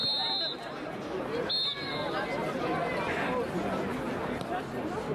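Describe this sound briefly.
Referee's whistle blown for the kickoff.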